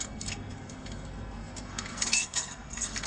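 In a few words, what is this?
metal clamp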